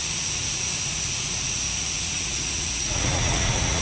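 Steady heavy-engine drone with hiss and a thin high whine over it, the low rumble getting louder about three seconds in.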